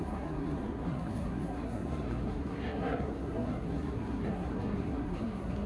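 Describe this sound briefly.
Heinrich Lanz steam engine running with a steady low rumble, with brief snatches of voices over it.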